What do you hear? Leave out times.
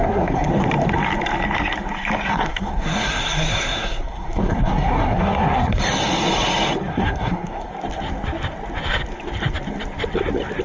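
Scuba regulator breathing underwater.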